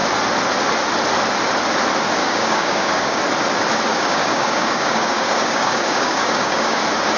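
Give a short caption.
Steady heavy rain falling on leafy trees, an even hiss of rainfall.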